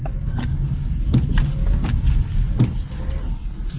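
Car driving along a winding road, heard from inside the cabin: a steady low rumble of engine and road noise, with scattered short clicks and knocks, two louder ones about a second and a half and three seconds in.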